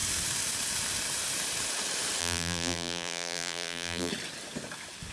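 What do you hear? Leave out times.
Raw bacon sizzling on a hot griddle plate as the strips are laid down.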